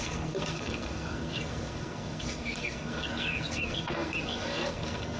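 Small birds chirping in short, quick calls, most of them in the second half, over a steady background hum. Two soft knocks come through, one shortly after the start and one about three and a half seconds in.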